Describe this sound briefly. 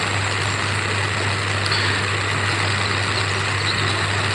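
A faint, steady low hum over outdoor background hiss.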